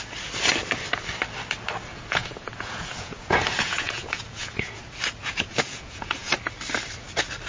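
Sheet of paper rustling and crackling as it is folded and creased by hand into a paper airplane: scattered short, crisp clicks at an uneven pace.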